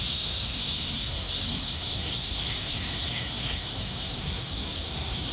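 Outdoor background ambience: a steady high hiss over a low rumble, with a few faint short chirps midway through and no distinct handling sound.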